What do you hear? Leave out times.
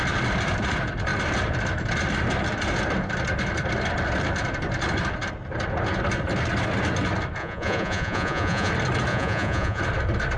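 Mack CH613 semi-tractor towing an empty flatbed trailer down the road.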